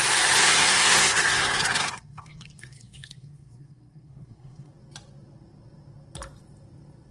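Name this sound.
water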